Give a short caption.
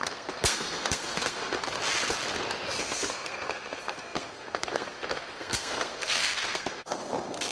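Many fireworks going off at once: continual bangs and crackling of firecrackers and rockets.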